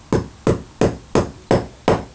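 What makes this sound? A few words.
hammer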